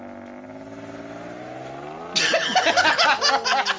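Car engine revving hard, its pitch climbing slowly as the car slides. About halfway through, loud laughter suddenly comes in over it.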